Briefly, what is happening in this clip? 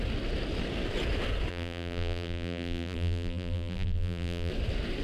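Farm tractor engine running.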